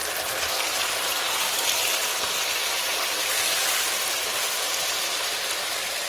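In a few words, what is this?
frying meat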